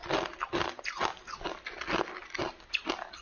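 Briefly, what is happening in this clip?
Close-miked biting and crunching of frozen, icy pieces in the mouth.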